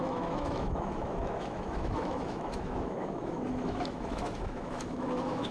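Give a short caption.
HeyBike Mars electric bike riding along a dirt trail: tyres rolling over the rough ground with a steady low rumble and scattered clicks and rattles from the bike.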